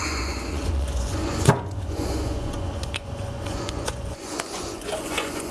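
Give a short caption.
Hands in nitrile gloves fiddling with small fuel-system parts at a workbench: scattered light clicks, knocks and rubbing as the parts are handled, over a faint steady hum.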